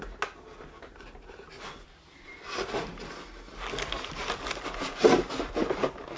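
Bamboo board panels handled and pressed together by hand at a tabbed corner joint: a few light knocks at the start, then several seconds of rubbing and scraping as the tabs are worked into the slots.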